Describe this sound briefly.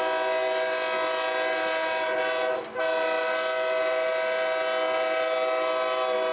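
Diesel locomotive air horn sounding a long, steady multi-note chord, held almost without pause and broken only by five brief gaps.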